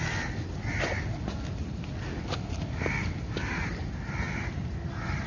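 Crows cawing: about seven short, harsh caws, a run of three and then, after a pause, a run of four.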